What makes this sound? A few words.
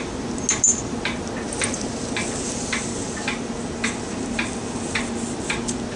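wig charms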